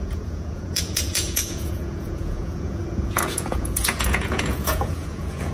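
Metal hand tools clicking and tapping against a motorcycle fuel pump assembly: four quick sharp clicks about a second in, then a looser run of clicks and rattles a little later.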